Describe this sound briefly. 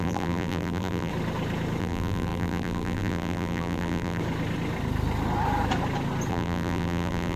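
Kubota A211N compact tractor's 21 HP three-cylinder diesel engine running at low, steady revs while the tractor is driven slowly up onto a raised platform, with a few brief swells in engine sound.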